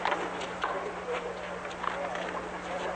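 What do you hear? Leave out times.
A three-wall handball rally.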